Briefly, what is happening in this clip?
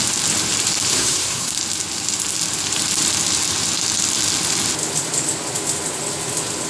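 Pork patties frying in hot oil in a pan.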